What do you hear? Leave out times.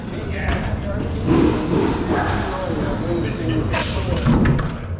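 The Oreca LMP2 car's Gibson V8 idling with a low, steady drone.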